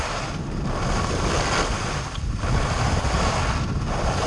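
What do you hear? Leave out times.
Wind rushing over the camera microphone and skis scraping over groomed snow during a fast downhill run.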